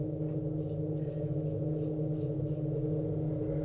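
A steady low hum made of several held tones, unchanging throughout.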